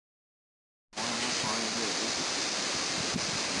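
Silence, then about a second in a steady outdoor rushing noise, the wind-and-water ambience of a river bar, begins and carries on. A single click comes near the end, just before a man's voice.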